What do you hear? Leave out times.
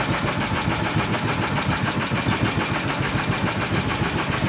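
Small gasoline boat engine running steadily at a low, even idle, a rapid unbroken chugging.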